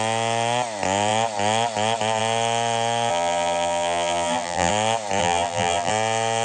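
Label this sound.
chainsaw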